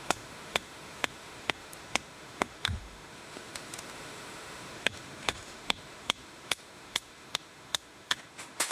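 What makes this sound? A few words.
hammer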